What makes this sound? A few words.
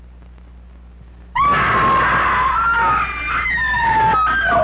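scream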